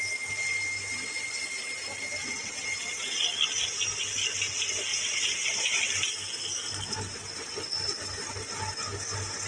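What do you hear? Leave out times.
Stationary power saw running with its blade cutting through a stained wooden board.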